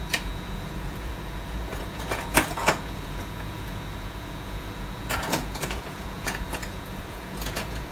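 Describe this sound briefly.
Irregular light clicks and taps, about a dozen scattered through.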